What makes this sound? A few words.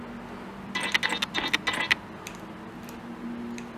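RC crawler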